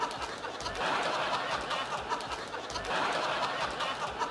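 Studio audience laughing and applauding in a dense wash of crowd noise that swells and eases about once a second.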